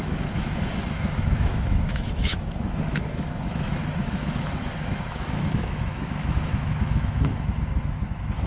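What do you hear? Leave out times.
A vehicle driving across snow-covered lake ice: a steady low rumble.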